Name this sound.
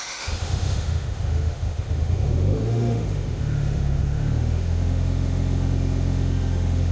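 car engine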